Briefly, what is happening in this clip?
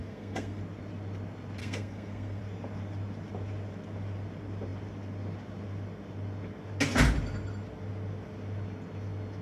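Steady low mechanical hum with a slight pulse.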